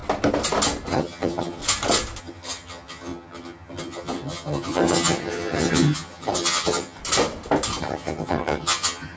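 Irregular hard plastic clicks and knocks as the cross-flow blower wheel of a split air conditioner's indoor unit is handled and fitted back into the housing.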